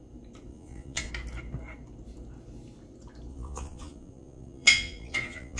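A metal spoon tapping and clinking against a ceramic mug, a few faint taps and then one sharper clink near the end that rings briefly.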